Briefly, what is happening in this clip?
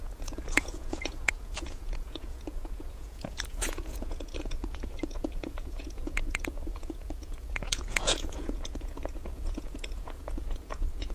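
Close-miked chewing of a cream-filled matcha crepe towel roll: many small mouth clicks and smacks throughout.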